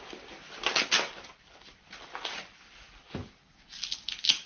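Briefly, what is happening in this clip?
Rustling, crinkling and scattered sharp clicks of fishing gear being handled: a plastic fly box shut and set down, and a folded plastic fish-measuring tape taken out and opened.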